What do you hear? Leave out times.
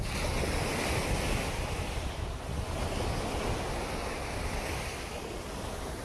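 Ocean surf: waves breaking and washing up the beach.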